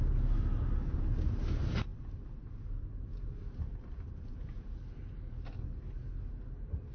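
Honda Ridgeline's engine and road noise heard from inside the cab while driving: a low rumble that drops abruptly to a much quieter rumble about one and a half seconds in, with a few faint ticks.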